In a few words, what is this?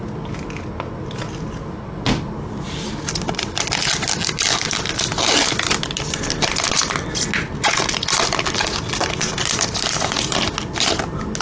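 card pack wrapper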